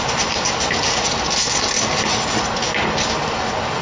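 Paper picture cards being handled and shuffled in the hands: soft rustles and a few small taps, over faint room noise.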